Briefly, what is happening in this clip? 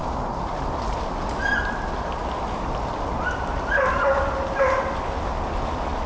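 Distant hunting hounds baying.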